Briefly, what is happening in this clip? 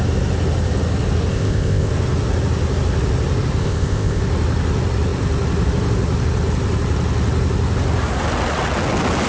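Open-cockpit biplane in flight: a 1940 Waco UPF-7's seven-cylinder radial engine and propeller droning steadily under loud wind rush.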